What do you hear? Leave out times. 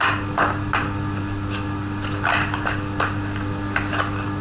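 Tarot cards being handled on a table: scattered light clicks and taps.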